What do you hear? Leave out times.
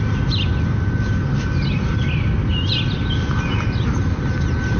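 House sparrows chirping.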